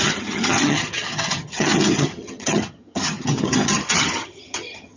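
Metal barbecue utensils clattering and rattling in their box as they are rummaged through, in about six irregular bursts.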